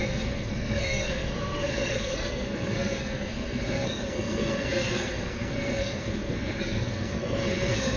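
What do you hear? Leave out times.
Double-stack intermodal container freight train rolling past: a steady loud rumble and clatter of wheels on rail, with a thin steady wheel squeal running through it.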